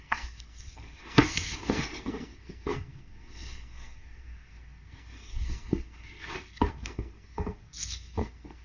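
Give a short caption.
Pages of a sketchbook being turned and pressed flat by hand.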